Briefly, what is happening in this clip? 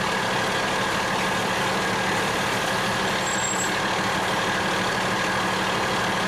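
Fire truck engine running steadily while the truck rolls slowly, heard from inside the cab.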